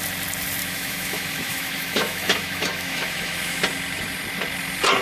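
Backhoe engine idling steadily, with several sharp knocks as the bucket works. The loudest knock comes near the end.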